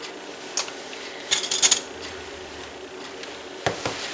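Scattered clicks and clinks of kitchen utensils and jars being handled on a countertop. A cluster of sharp clinks comes just under one and a half seconds in, then a couple of duller knocks about three and a half seconds in as a mayonnaise jar is picked up.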